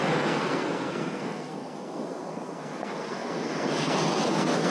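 Small surf waves breaking and washing up the sand. The sound swells at the start, eases off in the middle and swells again about four seconds in as the next wave comes in.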